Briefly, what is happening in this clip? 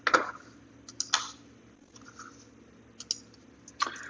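About half a dozen faint, sharp clicks and taps at irregular intervals from working a computer's keys and controls.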